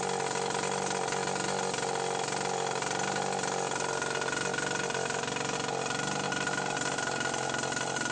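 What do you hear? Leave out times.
Quarter-scale Sopwith Pup model's gasoline engine being hand-started: several sharp knocks as the propeller is flipped.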